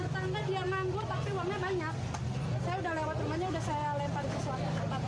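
A woman talking in a high, raised voice among other voices, over a steady low rumble.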